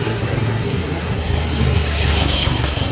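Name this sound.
tractor engine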